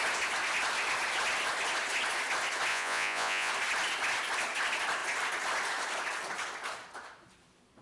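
Audience applauding, dying away about six and a half seconds in.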